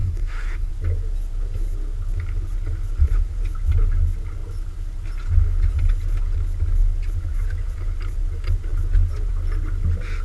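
Low rumble of the boat's outboard motor running at trolling speed, mixed with wind buffeting the microphone, with light scattered clicks throughout.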